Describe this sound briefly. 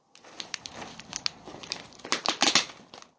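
Plastic packaging wrap crinkling and rustling as it is handled and pulled apart, in irregular bursts with short pauses between them.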